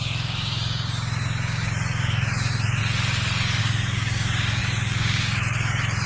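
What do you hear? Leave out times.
Gas-powered pressure washer engine running steadily at an even pitch, with a constant hiss over it.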